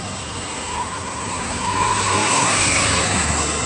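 A vehicle passing on the road, its engine and tyre noise swelling as it approaches, over a steady low engine hum.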